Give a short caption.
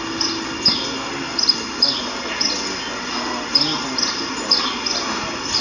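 A bird chirping over and over.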